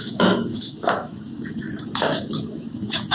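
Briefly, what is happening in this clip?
Sharp, dry clicks and crackles as seasoning is shaken out over a plate of crisp fried peel wafers.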